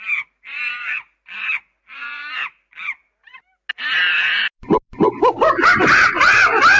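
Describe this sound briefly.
A primate calling.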